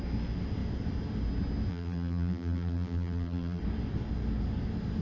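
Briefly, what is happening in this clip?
Train hauled by an FS E632 electric locomotive running steadily: an even, heavy rumble with a thin high whine held throughout.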